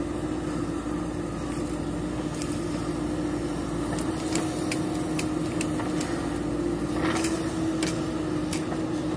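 JCB 3DX backhoe loader's diesel engine running steadily with an even hum as the backhoe digs, swings and unloads soil, with scattered knocks and clanks from the bucket and arm and one sharper knock near the end.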